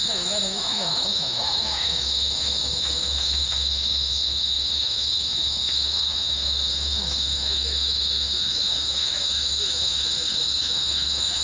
In the woods, Bird sounds, Cicada sounds
Zoom H2n MS+XY
18 May 2016, 05:47